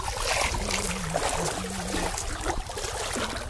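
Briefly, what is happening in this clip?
Water splashing and sloshing as legs wade through shallow pond water, with a steady run of small uneven splashes.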